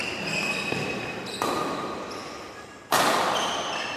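Badminton rally: sharp racket strikes on the shuttlecock, the two loudest about three and four seconds in, echoing in a large hall, with shoes squeaking on the court mat.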